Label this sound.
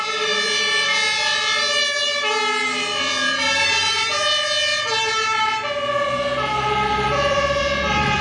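siren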